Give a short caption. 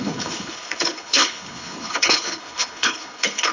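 Irregular light metal clicks and taps from the removed brake caliper and its hardware being handled and secured up in the wheel well.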